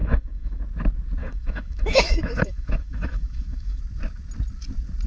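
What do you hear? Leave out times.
Footsteps crunching and scuffing on a dry dirt and stone trail.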